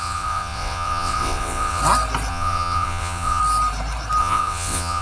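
Wheeled excavator's warning alarm beeping, one steady high-pitched beep repeating a little faster than once a second, over its diesel engine running.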